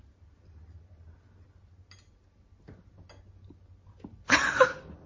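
Someone biting and chewing a firm tahini pastry: faint soft clicks of chewing, then one brief loud noise about four and a half seconds in.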